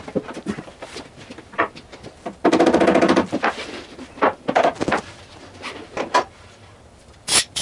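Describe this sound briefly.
Mallet knocking on a maple bookcase assembly.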